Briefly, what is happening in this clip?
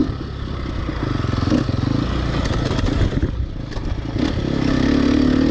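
Off-road motorcycle engine heard on board while racing, revving up and down as the rider accelerates, shifts and backs off the throttle.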